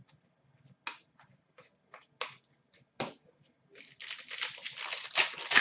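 Trading cards handled by hand, with a few separate sharp flicks, then a card pack's wrapper torn open and crinkled in a dense rustle over the last two seconds.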